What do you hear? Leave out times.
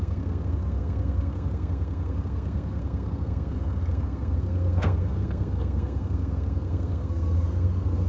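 Heavy diesel engines of a Komatsu excavator and a D53P crawler bulldozer running steadily with a low rumble.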